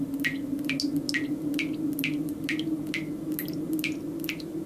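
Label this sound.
scissors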